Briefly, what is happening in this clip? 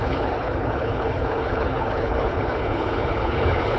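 Claas Lexion 620 combine harvester running under load as it cuts and threshes grain.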